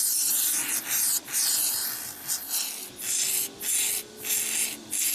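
Expanding spray-foam insulation hissing and sputtering out of an aerosol can's applicator straw in short, irregular bursts, about two a second.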